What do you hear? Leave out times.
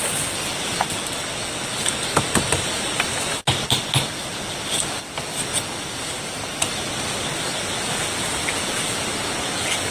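Bamboo stakes and vine being handled and tied onto a wooden log: faint, scattered clicks, taps and rustles.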